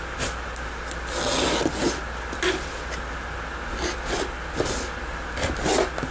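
Scissors cutting tape on a cardboard mailer box, then scraping, rustling and short clicks as the box and the tissue paper inside are handled.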